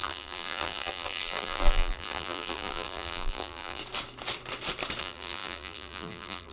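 Clear plastic wrapper crinkling as it is pulled off and handled around a paper pocket folder, loudest about a half to one and a half seconds in, then thinning to scattered light rustles.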